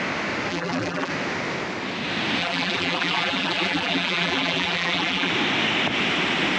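Fast, turbulent glacier-fed mountain river rushing over rocks: a steady roar of white water, growing louder and brighter about one and a half seconds in as the view moves onto the bridge right above the torrent.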